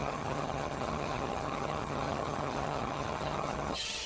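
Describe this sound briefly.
Antique sawmill driven by a steam traction engine, running with a loud, steady mechanical clatter.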